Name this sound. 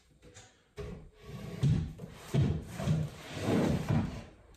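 cordless drill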